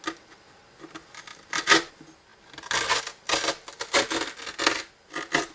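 Old metallic brocade grille cloth being pulled and peeled off the wooden baffle inside a radio cabinet, giving irregular rustling and scraping strokes. The strokes are sparse at first and grow dense from about two and a half seconds in.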